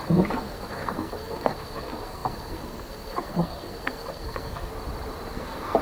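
Light, scattered knocks and water lapping around an aluminium jon boat, over a faint, steady, high pulsing insect trill.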